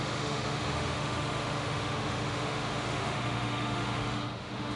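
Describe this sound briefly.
Flatbed tow truck's engine running steadily, powering the winch that drags a dead Humvee up the tilted bed.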